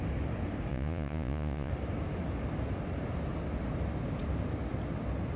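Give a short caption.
Horseshoe Falls' water pouring over the brink and crashing into the gorge below, a steady, loud, deep rushing noise.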